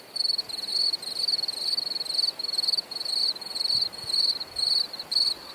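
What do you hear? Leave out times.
A cricket chirping: a high, evenly repeated chirp that keeps up without a break.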